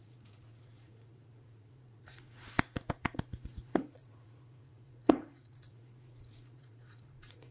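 Whole wheat flour poured onto rolled oats in a glass mixing bowl, with a soft rustle. Then comes a quick run of about eight light knocks as the container is tapped out over the bowl, and one louder knock about halfway through. A few small clicks follow near the end.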